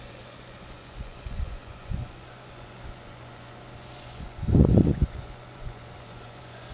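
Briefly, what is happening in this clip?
Crickets chirping in a steady, even high pulse over a constant low hum.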